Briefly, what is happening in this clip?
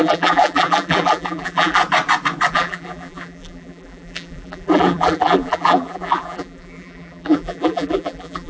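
Wooden stylus scratching the black coating off a scratch-art page.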